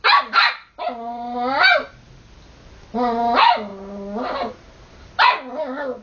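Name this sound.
dog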